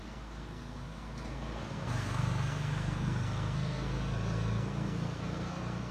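A motor vehicle passing in the street: a low engine hum with road noise that swells about one and a half seconds in, then fades near the end.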